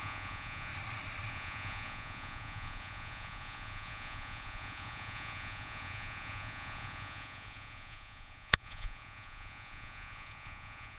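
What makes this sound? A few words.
wind noise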